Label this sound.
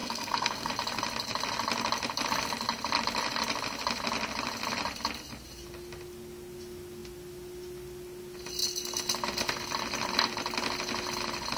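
hamster wheel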